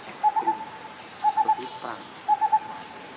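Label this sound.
bird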